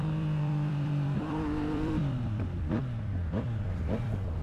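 Yamaha MT motorcycle engine held at steady high revs under acceleration, its pitch stepping up about a second in; then the revs drop and the throttle is blipped in short sharp rev rises about every half second or so, with wind rush on the microphone.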